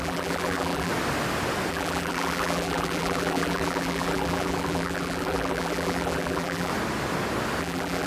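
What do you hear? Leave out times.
Ocean surf breaking and washing up the shore: a steady rush of water that swells louder a few times as waves come in.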